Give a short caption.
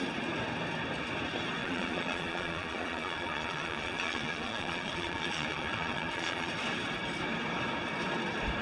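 A freight train running past on the rails: a steady, unbroken rumble and rail noise with faint high ringing tones over it.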